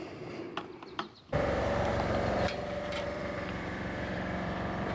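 A motor running steadily, cutting in abruptly about one and a half seconds in, with a few light knocks over it.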